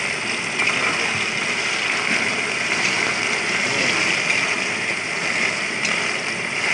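Hot oil sizzling steadily in a large aluminium kadai as chopped onions fry, stirred with a metal ladle that scrapes the pan now and then.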